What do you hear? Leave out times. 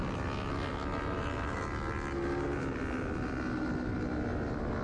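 Kawasaki Ninja 300 parallel-twin engine under race load, its revs climbing and dropping again and again through gear changes, over a heavy rumble of wind on the onboard camera.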